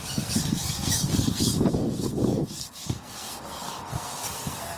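Long carbon fishing pole sliding and rubbing as it is moved, in rhythmic strokes about four a second that stop about halfway through, leaving it quieter.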